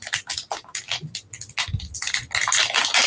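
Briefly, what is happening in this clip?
Plastic wrapper of a sealed trading-card pack crinkling and crackling in irregular bursts as fingers pick at it and pull it open; the pack is hard to get apart.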